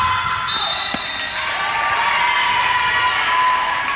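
Indoor volleyball play: the ball is struck with one sharp smack about a second in, and shoes squeak on the court floor.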